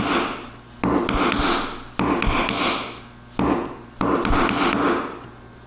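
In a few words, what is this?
hammer and chisel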